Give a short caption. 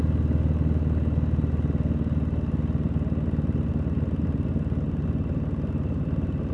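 2019 Triumph Street Scrambler's 900 cc parallel-twin engine and exhaust running at low road speed.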